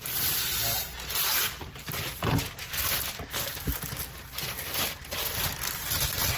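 Plastic wrapping and an insulated bag crinkling and rustling as they are handled by hand, with louder crackles about one and a half and two and a half seconds in.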